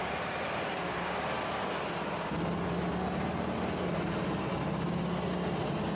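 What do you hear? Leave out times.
Steady engine-like running noise, a low hum with wavering whine tones over it. It shifts abruptly a few times.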